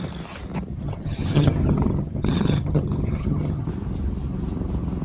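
Domestic cat purring faintly and steadily while its cheek and chin are stroked, a sign that it is content. There are a few soft rustles of the fluffy bed in the first half as the cat shifts.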